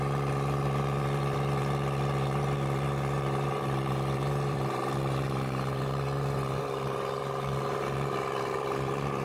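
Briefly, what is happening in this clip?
Kubota B1550 compact tractor's diesel engine running steadily while it works the front-end loader through gravel.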